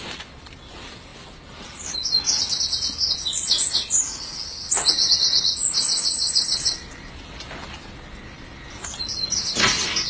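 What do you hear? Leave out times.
Small birds chirping in fast, chattering runs that come and go. A few knocks and rustles fall in between.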